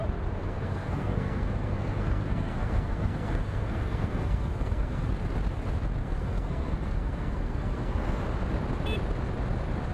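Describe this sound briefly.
Motorcycle running at road speed, its engine drone mixed with steady wind rush on the microphone.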